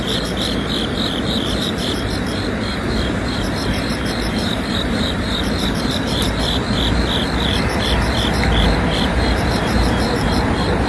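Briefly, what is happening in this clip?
Insects chirring in repeated trains of rapid pulses, over a steady outdoor hiss.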